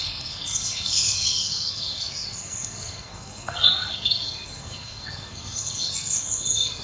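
Songbirds chirping and calling on and off in the woods, many short high notes and quick sweeps over a faint steady background hiss. One short, lower sound stands out about three and a half seconds in.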